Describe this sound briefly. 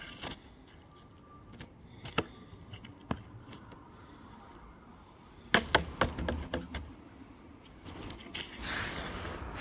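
Plastic snow shovel scraping and knocking on the pavement as snow is pushed along and cleared, in scattered strokes.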